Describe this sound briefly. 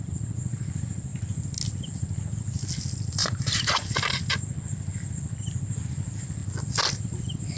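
Fine monofilament gill net hauled by hand out of still water, water splashing and trickling off the mesh in several separate spurts.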